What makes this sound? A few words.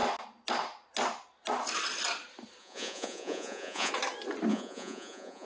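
chopping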